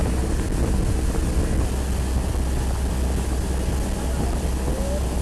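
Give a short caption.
Yamaha outboard motor on a speedboat running steadily at speed, a constant low drone with rushing noise from wind on the microphone.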